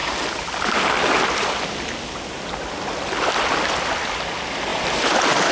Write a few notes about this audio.
The sound of the sea in the morning recorded with Zoom H2n